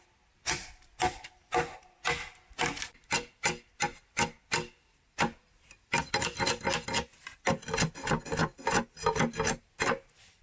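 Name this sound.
chopping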